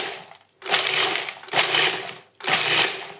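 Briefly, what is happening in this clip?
Food processor pulsing roasted cashews and pistachios, the blade throwing the nut pieces around the bowl. It runs in a few long bursts.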